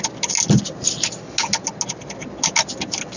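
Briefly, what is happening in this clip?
Small metal tools and parts clinking and rattling.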